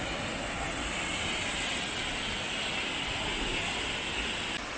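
Tall waterfall: a steady, even rush of falling water.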